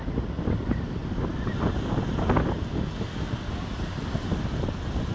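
Wind buffeting the microphone in a steady low rumble, over small waves breaking and washing up a sandy shore.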